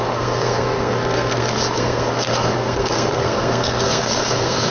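Pages of a printed paper manual being turned over: soft rustling with a few short crisp crinkles, the sharpest about two and a half and three seconds in and another near the end, over a steady low hum.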